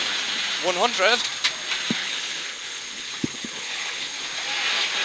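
Peugeot 106 GTi rally car's engine and road noise heard from inside the stripped cabin, dipping in the middle and then building again as the car pulls on. Two sharp knocks come through partway along.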